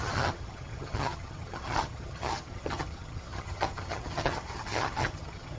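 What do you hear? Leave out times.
Stiff car snow brush scraping frozen snow and ice off a car's side window in repeated short, rasping strokes.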